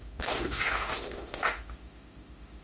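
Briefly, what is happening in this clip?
Glossy clear slime full of glitter being squeezed, pressed and stretched by hand, giving rapid sticky clicks and crackles. It comes in three stretches with two short pauses between them.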